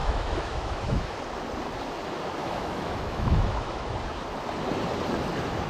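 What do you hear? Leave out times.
Sea waves washing in over a pebble and boulder shore.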